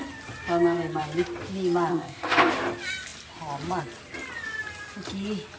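Domestic cats meowing at feeding time: several short meows, one louder than the rest about two and a half seconds in.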